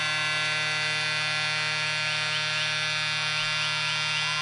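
Arena goal horn sounding one long, steady, loud blast, signalling a home-team goal.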